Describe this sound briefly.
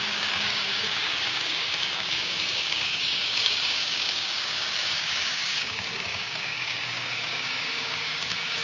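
Model trains running on a layout's track: a steady rushing noise of small wheels on rails and electric motors.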